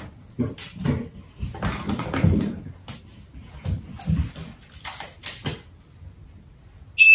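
Green-winged macaw clambering up a hanging cotton-rope perch, with rustling and scraping of feet and beak on the rope and several sharp clicks of the metal chain. Near the end comes a loud, shrill, steady beep-like tone about a second long that changes pitch once.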